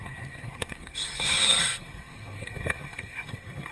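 Underwater sound on a reef dive: a low rumble with scattered faint clicks, and a little over a second in a short hiss lasting under a second, a scuba regulator delivering an inhaled breath.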